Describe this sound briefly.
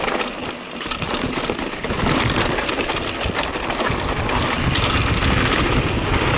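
Wind buffeting the microphone with a low rumble, and a mountain bike's tyres running over dry dirt and loose stones on a fast downhill descent, with steady clicks and rattles from the bike over the bumps.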